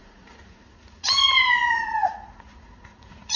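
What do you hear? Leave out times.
Kittens meowing: a few short, high mews.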